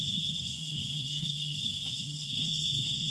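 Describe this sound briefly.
Night insect chorus, crickets trilling steadily and high-pitched, over a low steady hum, with a few faint soft clicks scattered through.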